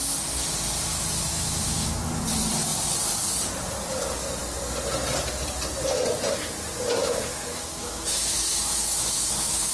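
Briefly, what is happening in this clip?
Compressed-air spray gun hissing steadily as it sprays thinned Raptor bed liner onto a jetski hull.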